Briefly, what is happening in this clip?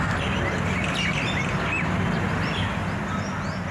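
Many birds chirping and singing.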